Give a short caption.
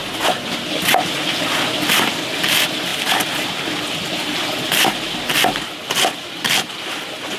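Large leafy plant stalks being handled, rustled and snapped, giving many irregular sharp snaps and crackles over a steady background hiss.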